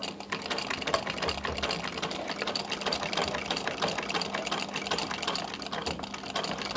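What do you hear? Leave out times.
Sewing machine stitching.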